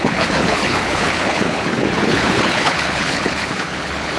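Seawater splashing and churning against the side of a boat as a hooked marlin thrashes at the surface, with wind buffeting the microphone. A single sharp tap sounds just after the start.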